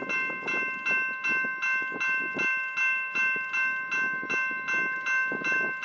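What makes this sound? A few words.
crossing bell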